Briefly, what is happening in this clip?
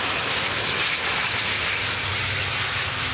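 ATR twin-turboprop airliner on its landing roll, passing close by.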